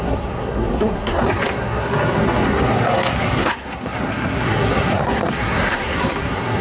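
Skateboard wheels rolling on concrete, with a series of sharp clacks from the board, the loudest just under three and a half seconds in. The sound cuts off abruptly near the end.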